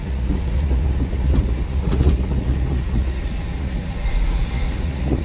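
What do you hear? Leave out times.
Tow truck driving along a road: a steady engine and road rumble, with a few sharp knocks scattered through it.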